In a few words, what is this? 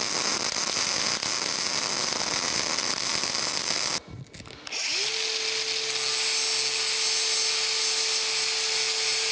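welder, angle grinder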